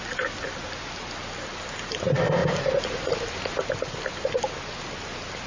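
Muffled underwater clicks and knocks through an action camera's waterproof housing as a speargun is handled, with a louder cluster of thumps about two seconds in and a few sharp clicks after.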